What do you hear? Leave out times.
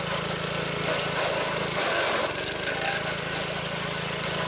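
Briggs & Stratton 344 cc engine of a self-propelled walk-behind brush mower running steadily under load, as its mulching blades cut through tall grass and brush. Woody stems crackle and snap in the blades.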